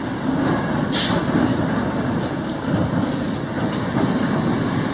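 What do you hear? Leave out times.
Several loaded dump trucks driving slowly over a rough, potholed dirt road: diesel engines running low with the rumble of the trucks rolling.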